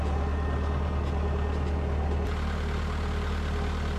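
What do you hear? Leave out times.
Tractor engine running steadily with a strong low hum while it drives an air-blast orchard sprayer that is blowing spray into the trees.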